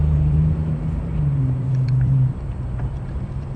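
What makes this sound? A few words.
hum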